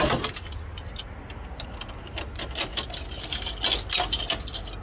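A door being locked with a key: a sharp knock as the door shuts, then scattered metallic clicks of the key turning in the lock and the key bunch jingling.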